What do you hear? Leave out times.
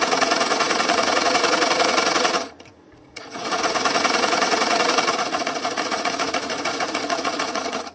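Electric sewing machine stitching a paper journal page, running in bursts.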